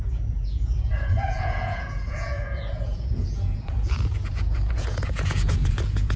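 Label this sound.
bird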